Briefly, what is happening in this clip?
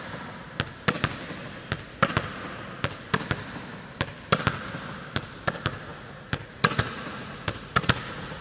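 A volleyball slapped down with the open palm in a wrist snap and bouncing off a hard court floor over and over.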